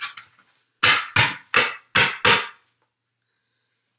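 Five sharp knocks in quick succession, a little under three a second, starting about a second in, each ringing briefly.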